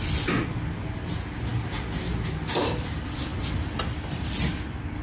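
Chopsticks clicking lightly against a china plate and serving bowl while food is served: two clearer clicks, about half a second in and near three seconds, and a few fainter ones later, over a low steady rumble.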